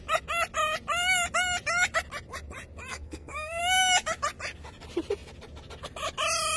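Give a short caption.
Red fox making a rapid clucking chatter of short pitched calls while it is petted.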